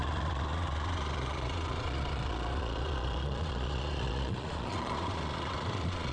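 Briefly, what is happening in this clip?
A two-wheeler's small engine runs steadily under way, with wind and road noise over it.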